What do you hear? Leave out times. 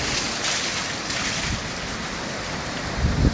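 Sea waves washing on a beach.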